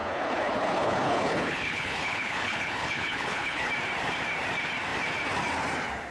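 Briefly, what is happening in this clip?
Virgin East Coast express passenger train passing through a station at speed.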